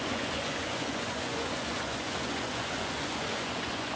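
Fast-flowing water rushing and foaming through a channel, a loud, steady rush with no let-up.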